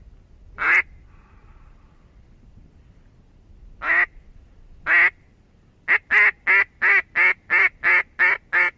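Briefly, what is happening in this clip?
Zink Calls Green Machine duck call blown in mallard-style quacks.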